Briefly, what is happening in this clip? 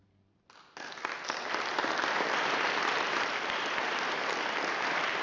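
The final held chord of a cello and double bass ensemble fades away.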